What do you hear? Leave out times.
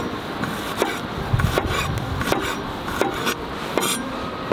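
Large hammered chopper knife chopping garlic cloves on a wooden cutting board.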